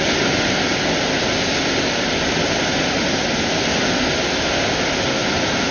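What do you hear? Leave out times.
Steady, loud drone of food-processing plant machinery and air handling, with a constant low hum.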